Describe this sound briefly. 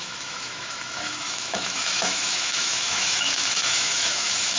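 Chopped onion sizzling in hot olive oil in a stainless steel pot as it softens, stirred with a wooden spoon.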